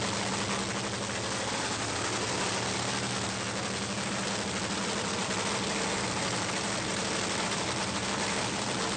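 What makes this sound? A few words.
race car engine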